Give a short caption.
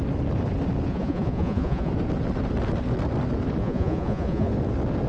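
Loud, steady wind rush on the microphone of a camera mounted on a sport motorcycle at road speed, with the bike's engine droning underneath.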